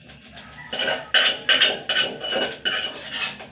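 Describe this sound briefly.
A metal spoon scraping and clinking against a stainless steel bowl in irregular bursts, the bowl ringing briefly after the sharper knocks.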